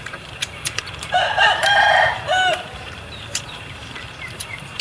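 A rooster crowing once, starting about one and a half seconds in and lasting about a second and a half.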